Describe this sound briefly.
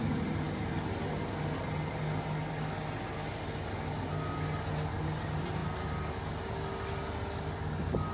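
Heavy lifting machinery at a construction site running steadily, the engines making a continuous drone that shifts a little in pitch.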